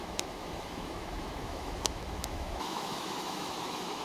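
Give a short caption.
A stream running steadily, with a few sharp clicks now and then.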